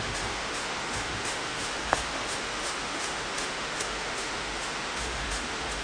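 Steady rush of a river flowing, with a faint high ticking about three times a second and one sharp little click about two seconds in.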